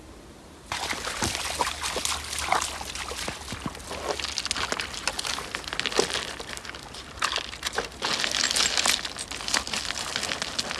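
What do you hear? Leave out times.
Loose lakeshore pebbles crunching and shifting underfoot as a dog walks along the water's edge, with shallow water sloshing.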